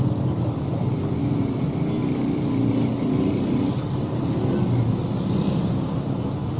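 Steady low engine rumble of road traffic with an even hiss, with no distinct knocks or splashes standing out.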